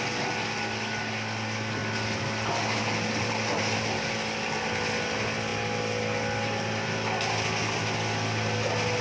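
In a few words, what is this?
machinery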